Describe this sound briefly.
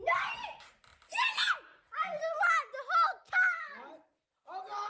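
Young voices yelling and screaming in wordless, high-pitched bursts.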